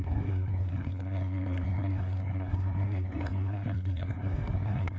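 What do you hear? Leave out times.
Loud, steady low rumble of wind buffeting and road vibration picked up by a seat-post-mounted GoPro Hero 2 on a moving bicycle.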